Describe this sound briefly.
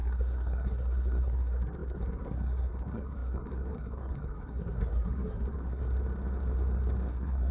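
Ariens riding mower's engine running, heard close up from the camera on its hood.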